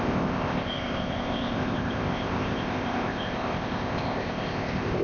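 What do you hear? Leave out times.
Steady traffic noise from red double-decker buses running at a bus stop under a covered roadway, with a deep engine rumble.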